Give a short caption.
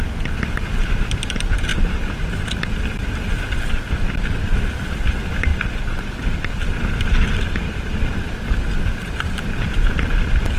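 Mountain bike riding fast down a dirt singletrack: wind rumbling on the camera's microphone, tyres on dirt, the bike rattling and clicking over bumps, and a steady high whir throughout.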